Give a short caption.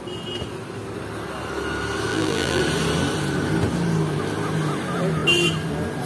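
Street noise: indistinct voices and traffic rumble, with short vehicle horn toots several times.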